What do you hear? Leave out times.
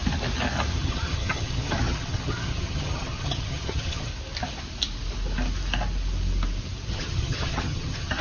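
Beef rolls wrapped around enoki mushrooms sizzling on a tabletop grill plate, with scattered sharp clicks of chopsticks against the plate.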